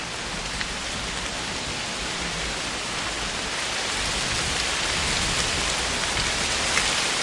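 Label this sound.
rain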